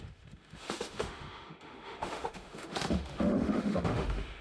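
Knocks and clatter of boxes being handled, then about three and a half seconds in a loud low rumble lasting about a second.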